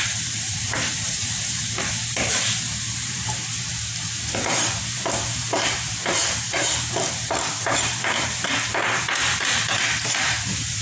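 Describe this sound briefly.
Large kitchen knife shredding cabbage on a plastic cutting board, each stroke a crisp cut and tap on the board.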